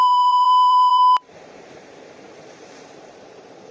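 Edited-in censor bleep: a loud, steady single-pitch beep that cuts off abruptly about one and a half seconds in, followed by a faint steady hiss.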